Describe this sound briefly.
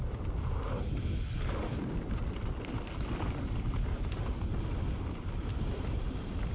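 Wind buffeting the action camera's microphone as a low rumble, over the rattle and knock of a Specialized Turbo Levo electric mountain bike rolling fast down a dirt trail.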